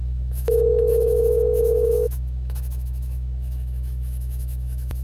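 Steady low electrical hum. A louder, higher buzzing tone with a faint crackle joins it for about a second and a half near the start, and a single faint click comes near the end.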